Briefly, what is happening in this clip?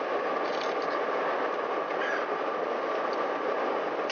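Steady road and engine noise inside a moving car's cabin, a constant rumble with a faint steady whine.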